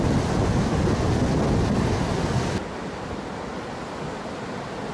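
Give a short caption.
Rushing floodwater of a swollen river, a steady noisy rush.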